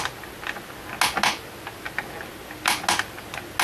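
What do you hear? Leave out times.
Small plastic switch or push button on a 1/24 scale die-cast police model clicked repeatedly, mostly as sharp double clicks, about eight in a row, with fainter clicks before and after. The presses cycle the model's emergency light patterns.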